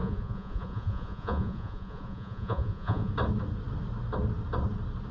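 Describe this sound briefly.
Scattered drops of rain tapping irregularly on a hard surface close to the microphone, about ten light taps at uneven spacing, over a steady low rumble.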